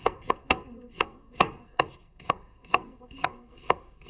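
Kitchen knife chopping an onion on a wooden cutting board: a steady run of sharp taps, closer together in the first second, then about two a second.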